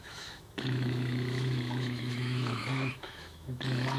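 A man's voice imitating a toy car's engine with a low, steady growling hum, held in three long stretches with short pauses for breath.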